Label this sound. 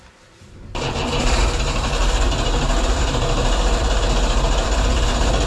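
boat engine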